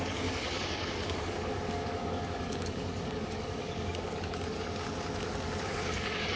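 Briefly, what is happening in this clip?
Diesel freight locomotives running steadily as they pull a freight train past, with the rumble and clicking of wheels on the rails.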